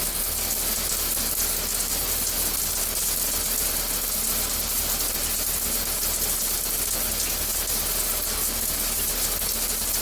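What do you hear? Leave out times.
Shower spray running steadily: a faint, even hiss of falling water.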